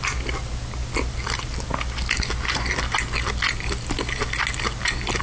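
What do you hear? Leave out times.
Close-miked chewing of king crab leg meat coated in creamy Alfredo sauce: wet, sticky mouth clicks and smacks in an irregular stream, over a steady low hum.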